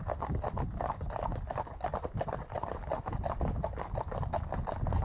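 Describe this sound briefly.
Horses' hooves clip-clopping steadily as several ridden horses move together in a group.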